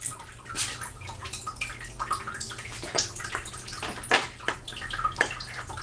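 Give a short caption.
Chopsticks and utensils clicking against a glass kimchi jar and a ceramic plate while food is served, over a steady hiss.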